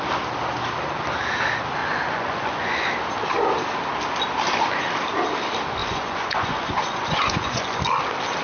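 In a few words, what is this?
dog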